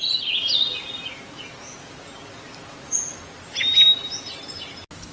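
Birds chirping: short, high chirps and whistles over a faint background hiss, a cluster near the start and more about three and four seconds in.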